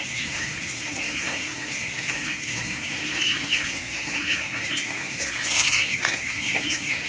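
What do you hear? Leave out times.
A large flock of young broiler chickens calling all at once in a dense, steady chatter, with occasional wing flapping.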